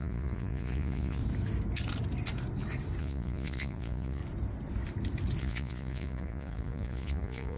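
Raccoon crunching dry dog kibble close by, a run of irregular crisp crunches and clicks. About seven seconds in, a tornado siren begins to wind up faintly in the distance with a slowly rising tone.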